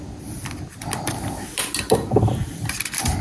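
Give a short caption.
Irregular light clicks, taps and scrapes of a utensil in a baking pan as stuffed pasta shells in sauce are moved and lifted.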